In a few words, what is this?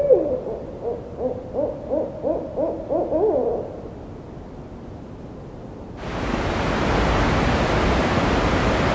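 owl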